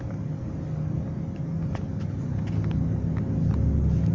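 Steady low background rumble with a faint steady hum and a few light clicks, growing slightly louder toward the end.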